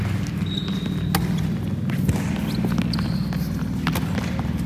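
Footsteps of a handball player running on a sports hall floor, with a few sharp knocks and two short high squeaks, over a steady low hum.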